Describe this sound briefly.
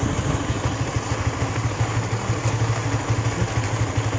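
A vehicle's engine running steadily on the move, a low even hum with road and wind noise over it.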